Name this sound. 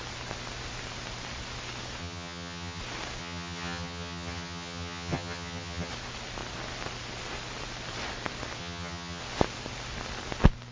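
film soundtrack noise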